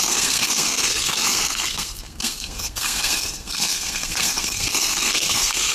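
Dry fallen leaves rustling and crackling as they are scraped and swept aside over bare soil with a small hand tool, in repeated strokes, with a short pause a little past one and a half seconds in.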